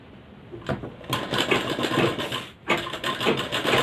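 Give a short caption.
Sewing machine stitching a seam across a joined cloth strip, a fast, even clatter of the needle running.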